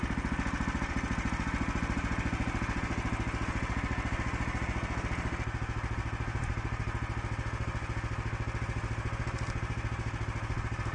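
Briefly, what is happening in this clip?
A small engine runs steadily.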